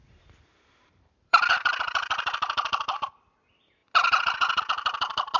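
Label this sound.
turkey call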